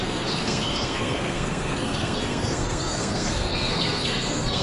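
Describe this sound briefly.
Many short bird calls and chirps, overlapping and scattered throughout, over a steady background hiss.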